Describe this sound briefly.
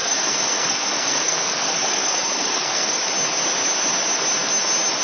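Rocky river rushing over shallow rapids: a steady, unbroken roar of flowing water.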